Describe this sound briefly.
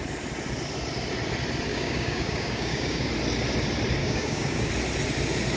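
Surf washing on the beach and wind on the microphone.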